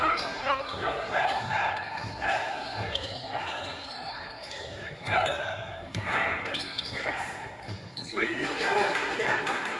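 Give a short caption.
Basketball dribbling on a hardwood gym floor during play, with players' and spectators' voices and shouts ringing around a large echoing gym.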